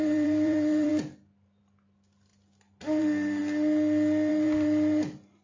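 Vacuum pump of a Weller desoldering iron running with a steady hum and hiss as it sucks solder from the leads of an open fuse resistor on a car stereo board. One run stops about a second in, and a second run of about two seconds starts a few seconds in.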